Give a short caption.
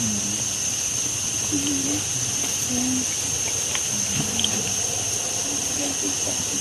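Insects buzzing in one steady, unbroken high-pitched tone, with faint voices underneath.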